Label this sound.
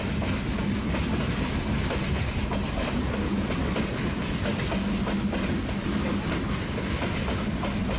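freight train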